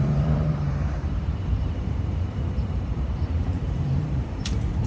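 Street traffic noise: a steady low roadway rumble, with a vehicle engine running in the first second and again around four seconds in. A short sharp click near the end.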